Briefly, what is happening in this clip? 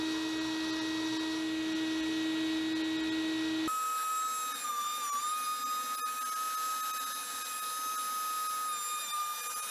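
Wet/dry shop vacuum running steadily as it sucks water from under a flooded water heater.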